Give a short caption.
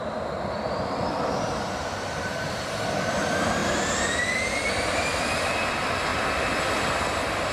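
Airbus A320's twin jet engines at takeoff power on the takeoff roll.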